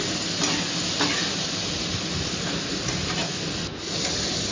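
Spiced potato and amaranth-stem masala sizzling in oil in a non-stick frying pan while a spatula stirs it, with a few light scrapes and clicks of the spatula against the pan. The sound cuts out for a moment about four seconds in.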